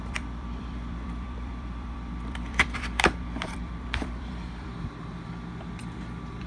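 Small cardboard box being handled and pried open by hand: a few short, sharp clicks and cardboard snaps, the loudest two about two and a half and three seconds in, over a steady low hum.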